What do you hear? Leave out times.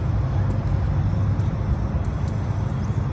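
Outdoor ambience: a steady low rumble with a few faint, short high-pitched clicks and chirps over it.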